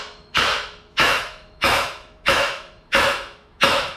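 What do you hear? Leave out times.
Hammer blows on a seized front suspension joint, about ten strikes at a steady pace, each ringing briefly, to knock the old control arm free of the knuckle after it was soaked in penetrant.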